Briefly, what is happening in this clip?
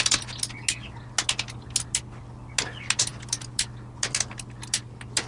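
Socket ratchet clicking in short runs as bolts on top of a Land Rover Puma 2.4 TDCi diesel's cylinder head are turned a further 45 degrees in the final tightening stage.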